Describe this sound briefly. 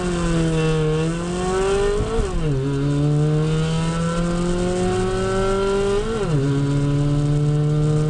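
Car engine heard from inside the cabin, accelerating hard through the gears on a drag run.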